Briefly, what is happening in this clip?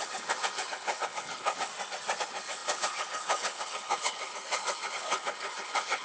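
Small narrow-gauge saddle-tank steam locomotive working along, its exhaust beating in a fast, even rhythm.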